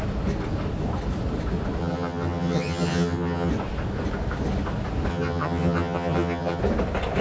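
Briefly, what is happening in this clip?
Steady low rumble of an underground MRT station, heard from a rising escalator.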